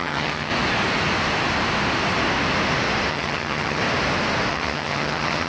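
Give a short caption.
Steady rush of ocean surf breaking.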